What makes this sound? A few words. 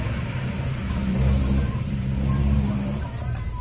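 vehicle engine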